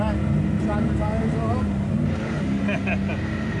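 Side-by-side UTV engine running steadily while driving, heard from inside the open cab, with snatches of voices over it.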